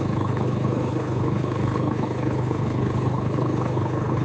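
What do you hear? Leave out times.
Motorcycle engine running steadily while riding, with no change in speed.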